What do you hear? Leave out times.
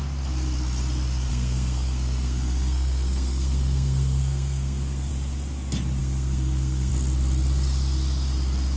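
Bobcat S175 skid steer loader's diesel engine running steadily while it works.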